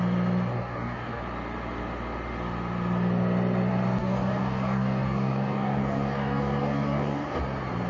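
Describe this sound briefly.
Motorcycle engine running under way at road speed, with wind noise.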